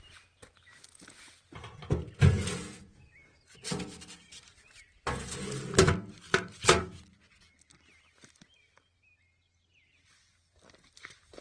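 Roadside mailbox being opened and mail pulled out: several loud thunks and scrapes of the box's door with some ringing, in two bursts a few seconds apart, then quiet.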